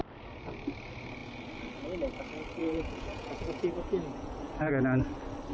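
Loud wind and road noise from a moving bicycle that cuts off abruptly just after the start, leaving quieter outdoor road ambience with faint distant voices and a steady high hum. A man says a word near the end.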